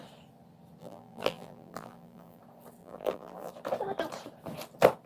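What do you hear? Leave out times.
A small cardboard parcel box being torn open by hand: irregular crackling rips and crinkles of cardboard and packing.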